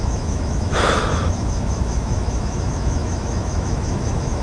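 Crickets chirping in a steady, evenly pulsing trill, with a short hiss of noise about a second in.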